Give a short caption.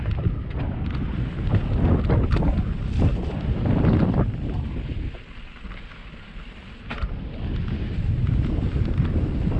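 Wind buffeting the microphone and mountain bike tyres rolling over a dirt trail at speed, with many sharp clicks and rattles from the bike over bumps.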